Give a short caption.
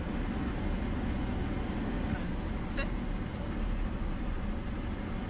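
Steady low rumble inside the cabin of a Chevrolet Silverado pickup driving slowly on a gravel road.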